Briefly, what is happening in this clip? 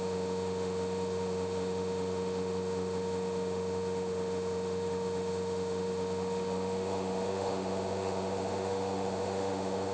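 Small 3 hp outboard motor running steadily under way, pushing a small boat along at cruising speed.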